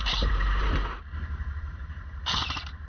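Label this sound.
engine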